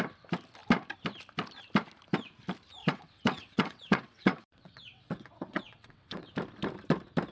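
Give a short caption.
Cleaver chopping fish on a thick round wooden chopping block: a fast, even run of knocks, with wooden pestle strokes in a mortar among them.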